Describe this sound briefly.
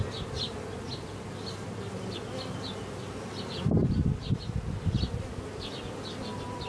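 Honeybees buzzing around a water tub and hive entrance, a steady hum.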